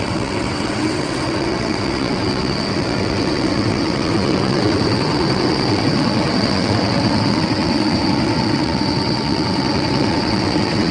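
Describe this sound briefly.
Scania DC9 five-cylinder 9-litre diesel bus engine idling steadily, with a constant high whine over the engine note.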